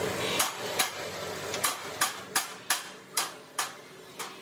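Hand hammer striking the steel bumper plate and die of a bending press, about nine ringing metal blows at an uneven pace of two or three a second. A steady machine noise cuts off about half a second in, just before the first blow.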